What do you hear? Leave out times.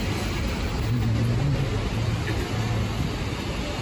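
Steady city street noise in the rain: a low traffic hum with a hiss over the wet pavement.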